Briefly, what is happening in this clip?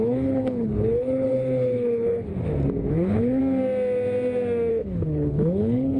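Ski-Doo snowmobile's 800R E-TEC two-stroke twin running hard through deep snow.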